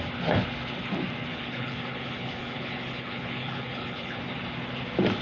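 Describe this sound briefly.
Plastic parts of an electric meat grinder being handled: its lid and bowl in plastic wrapping knock and rustle.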